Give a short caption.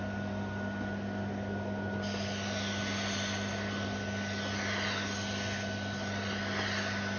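AEG Öko Vampyr canister vacuum cleaner running steadily, a high motor whine over the rush of suction as the nozzle rubs across a carpet mat.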